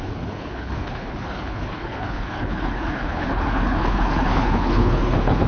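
A road vehicle passing by, its noise swelling to a peak about four and a half seconds in and then fading, over a steady low rumble.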